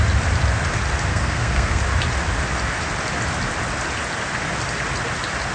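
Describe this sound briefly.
Steady heavy rain pouring down, with low rolls of thunder rumbling in and out.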